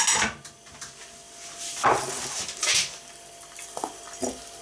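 Kitchen handling sounds: a clatter of dishes at the start, then knocks as a saucer is set down on the table about three seconds in, and a couple of light taps near the end.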